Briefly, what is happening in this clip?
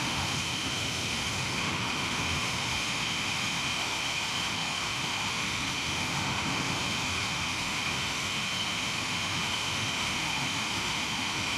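English Electric Lightning's twin Rolls-Royce Avon turbojets running at a steady idle: a loud, unchanging high whine over a rushing roar.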